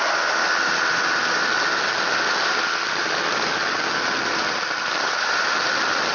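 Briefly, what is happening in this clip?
Microlight trike's engine and propeller running steadily in flight, a constant droning tone under heavy wind rush on the microphone. The rush swells briefly a few times.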